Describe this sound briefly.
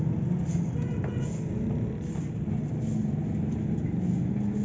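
A steady low engine-like rumble.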